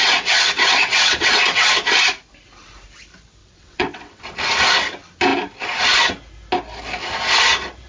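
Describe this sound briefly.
Hand file rasping along the steel edge of a card scraper clamped in wooden blocks, jointing the edge flat and square.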